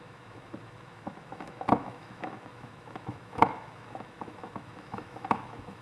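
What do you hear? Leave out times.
Screwdriver backing out the mounting screws of a duplex wall outlet: irregular small clicks and scrapes of the tip working the screws.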